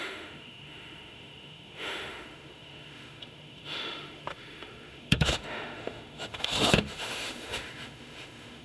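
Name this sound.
breathing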